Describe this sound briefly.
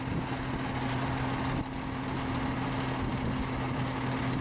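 Agronic MR 1210 round baler-wrapper running steadily, driven from its tractor, as it wraps a round silage bale in stretch film; a continuous machine hum at a constant pitch.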